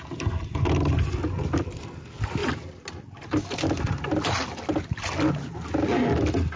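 A fishing net being handled on a boat: irregular rustling and scraping of the nylon mesh with scattered knocks, and a low rumble about half a second in.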